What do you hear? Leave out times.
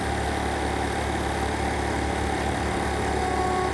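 A vehicle's engine running steadily as it drives along a road, a low hum under road noise.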